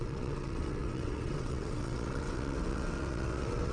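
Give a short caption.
Kawasaki Ninja 150 RR's two-stroke single-cylinder engine running while riding, under heavy wind and road noise.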